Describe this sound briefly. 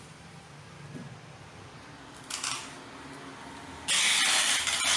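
Joko Energy H-303 oxy-hydrogen generator running just after being switched on: a low steady hum.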